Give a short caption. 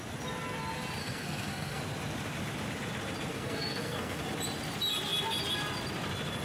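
Steady, loud street traffic noise: vehicles running past on a busy town road, with a few brief faint high tones.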